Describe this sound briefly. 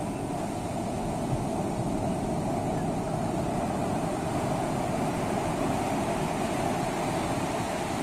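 Ocean surf breaking and washing up the beach: a steady rush of waves.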